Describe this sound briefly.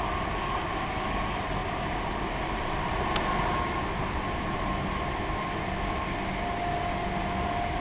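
Electric passenger train running along the line, heard from inside the carriage: a steady rumble of wheels on track with a faint whine that drifts slightly in pitch.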